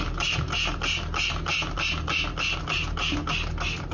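Trigger spray bottle pumped rapidly, squirting household degreaser over the parts of a remote control: an even run of short hissing squirts, about three a second.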